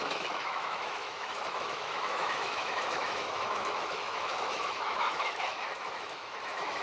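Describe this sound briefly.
Express train of ICF passenger coaches behind a WAP4 electric locomotive passing close by at speed.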